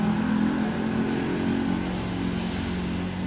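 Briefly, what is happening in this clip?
A motor vehicle engine running.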